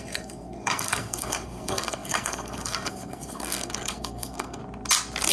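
Hands handling a small hard-plastic Mini Brands capsule wedge and toys: a run of light plastic clicks, taps and rustles as the wedge is opened, with the loudest clicks near the end.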